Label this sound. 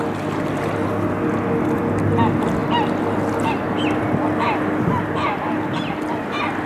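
waterbird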